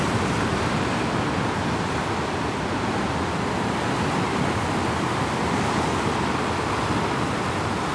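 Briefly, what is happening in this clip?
Rough winter surf of the Sea of Japan breaking over a rocky shore.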